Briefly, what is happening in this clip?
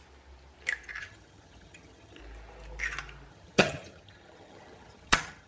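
Raw eggs tapped and cracked against the rim of a glass mixing bowl: a few sharp, separate clicks.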